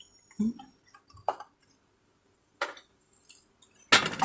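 A few faint, scattered clicks and taps of kitchen handling around a stainless steel pot as milk is poured in from a carton. Near the end comes a louder stretch of clattering and scraping.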